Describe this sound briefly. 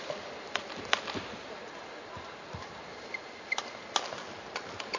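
Badminton rally: sharp cracks of rackets striking the shuttlecock at irregular intervals, with short squeaks of court shoes on the mat and a low steady hall murmur.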